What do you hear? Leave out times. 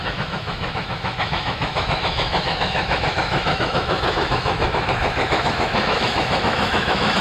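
BR Standard Class 5 two-cylinder 4-6-0 steam locomotive No. 73082 passing with its train.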